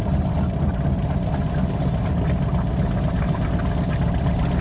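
Small outboard motor running steadily at low speed, holding the boat in place against the river current.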